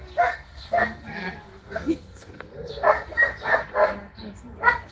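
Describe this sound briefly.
German shepherd dogs barking repeatedly in short barks.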